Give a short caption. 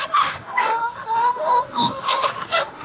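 A large flock of Kuroiller chickens clucking and calling while feeding on fresh greens.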